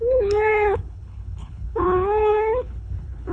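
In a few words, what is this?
cat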